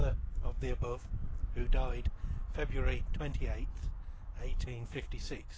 Headstone in Bolsover Church Graveyard
Inscription on headstone by the side of Bolsover Parish Church
Derbyshire, UK, 14 September